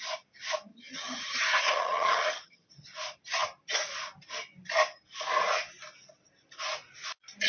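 Wooden spatula scraping and stirring ground moong dal roasting in ghee in a nonstick pot: irregular rasping strokes, one longer scrape about a second in, the rest short with gaps between.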